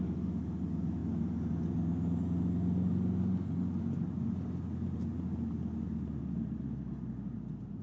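Turbocharged 2.5-litre flat-four engine of a 2006 Subaru WRX with aftermarket exhaust, heard from inside the cabin while driving: a steady drone that eases off about three and a half seconds in and fades as the car slows toward the end.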